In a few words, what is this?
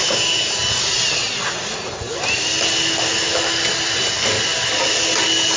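power tool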